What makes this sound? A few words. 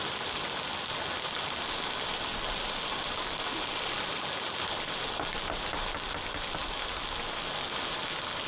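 striking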